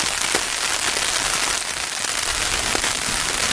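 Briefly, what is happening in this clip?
Heavy rain falling steadily on a flysheet tarp shelter and the grass around it, with the sharp ticks of single drops striking the fabric.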